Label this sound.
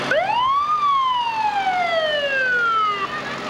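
siren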